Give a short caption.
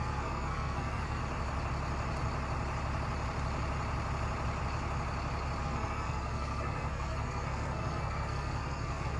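Heavy diesel truck engine idling steadily.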